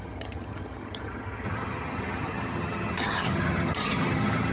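Fried gram-flour (besan) pieces and a utensil knocking into a metal wok of simmering curry: faint clicks, then two sharp knocks about three and four seconds in. A low steady hum comes in under it about halfway.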